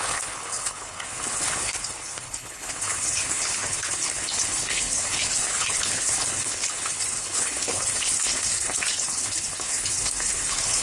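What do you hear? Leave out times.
Slices of bread soaked in egg and milk sizzling and crackling in hot oil in a frying pan, a steady sputter with many small pops.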